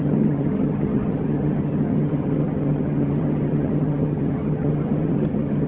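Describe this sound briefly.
Steady cabin noise of an Airbus A319 airliner in its climb after takeoff, heard inside the cabin at a window over the wing: a deep, even rush of engines and airflow. A faint steady hum runs through it.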